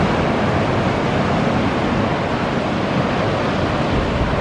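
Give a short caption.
Sea surf breaking and washing in small waves against a stone harbour pier and beach, with wind buffeting the microphone.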